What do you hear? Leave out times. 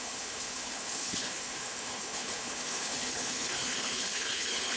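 Steam locomotive at a standstill, hissing steadily.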